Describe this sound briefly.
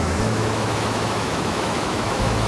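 Steady roar of rushing water from the Petrohué River falls and rapids.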